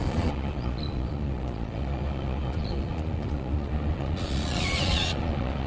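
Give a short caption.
Steady hum of Daikin VRV air-conditioning outdoor units running.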